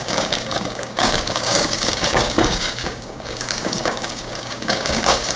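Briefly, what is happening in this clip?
Trading card boxes and packs being opened and handled by hand: cardboard rustling and tearing and card packs crinkling, broken by irregular taps and clicks, with a few short quieter pauses.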